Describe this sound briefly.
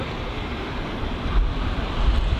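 Peppercorn A1 Pacific steam locomotive 60163 Tornado working a train toward the listener, a steady rush of locomotive and rail noise.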